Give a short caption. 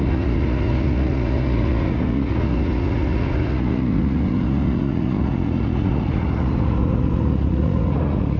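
Honda CRF250RX's single-cylinder four-stroke engine under way.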